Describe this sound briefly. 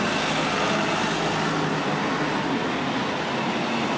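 Motor traffic passing on a street, engines running.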